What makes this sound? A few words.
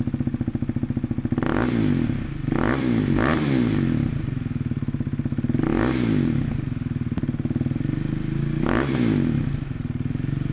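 motorcycle exhaust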